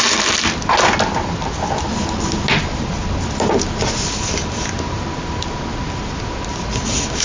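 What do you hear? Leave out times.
Small pebbles being set down on a sheet of paper by hand.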